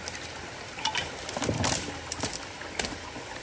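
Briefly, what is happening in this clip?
Creek water running steadily, broken by a string of irregular knocks and splashes as sticks and debris are pulled out of a clogged culvert.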